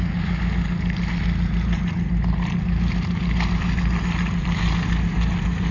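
Off-road 4x4 engine running with a steady low drone.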